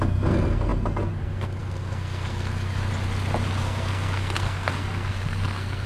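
Pickup truck towing a travel trailer slowly over gravel: the engine runs with a steady low hum, and the tyres roll and crunch over the stones.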